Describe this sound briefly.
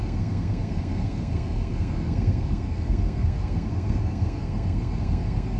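Steady low rumble of a car driving, heard from inside the cabin: engine and tyre noise on a wet road, with no change in pace.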